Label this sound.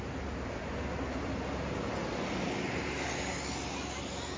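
bus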